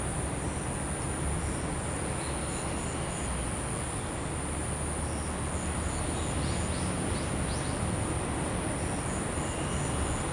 New Life Correction Center, Lüdao Township - Abandoned Prison
Waves, In the Square, Birds singing, Abandoned Prison
Zoom H2n MS +XY
Taitung County, Taiwan, 31 October